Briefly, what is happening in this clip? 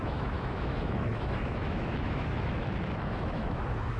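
Yamaha Aerox 155 scooter's single-cylinder engine pulling hard from a start, its CVT fitted with an RS8 V3 racing pulley set.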